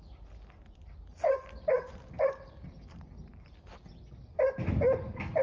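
A dog barking: three short barks about half a second apart, a pause, then four more toward the end.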